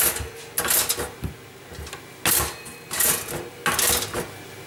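Four-slice toaster's bread carriages clacking as the levers are pushed down to latch and spring back up when cancelled, several sharp clacks about a second apart. The latch now holds down after the crumbs were cleaned out.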